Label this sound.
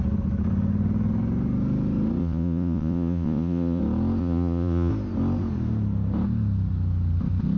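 ATV engine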